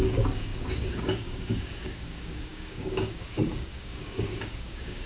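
Pipe clamp on a wooden molding flask being worked by hand as it is tightened: a sharp knock at the start, then scattered light ticks and clicks of metal on wood.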